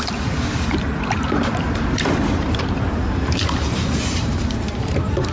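Knife cutting stingray meat on a cutting board, with scattered sharp taps and clicks over a steady background rush.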